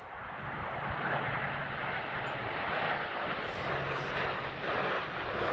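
Jet engine noise from a nine-ship formation of CT-114 Tutor jets flying past, a steady rush that grows louder about half a second in and stays loud.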